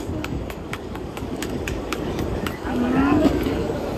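A steady outdoor background rush with scattered faint clicks, and a short voice sound about three seconds in.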